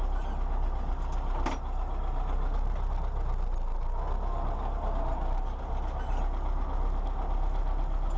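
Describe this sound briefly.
Belarus MTZ-82 tractor's four-cylinder diesel running steadily, heard from inside the cab, with scattered knocks and rattles from the cab and the trailed disc harrow.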